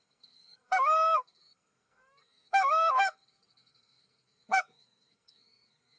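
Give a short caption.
Canada goose call blown by a hunter.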